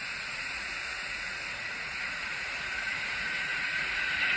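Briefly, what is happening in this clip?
Kawasaki R68A subway train approaching and pulling into the station.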